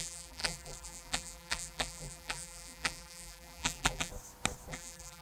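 Chalk writing on a chalkboard: a run of short, irregular taps and scratches as letters are written.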